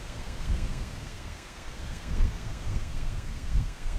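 Wind buffeting the microphone: an uneven low rumble that swells and eases in gusts, over a faint steady hiss of moving air.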